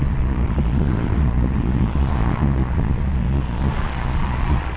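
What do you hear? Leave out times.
Car driving on a rain-wet road: steady low road rumble and tyre hiss.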